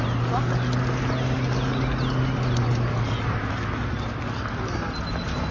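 Outdoor street sound: a nearby vehicle's engine hums steadily through the first half and then fades out, under light footsteps and small clicks on the pavement.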